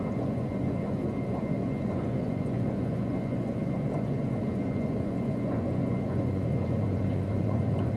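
Steady running noise of aquarium equipment: water trickling and gurgling over a low, even pump hum.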